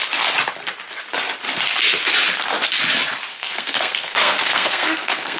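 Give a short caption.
Plastic packaging and a cardboard shipping box being crinkled, pulled and torn open by hand.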